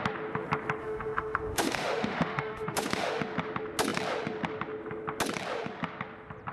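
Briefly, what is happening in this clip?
Gunfire.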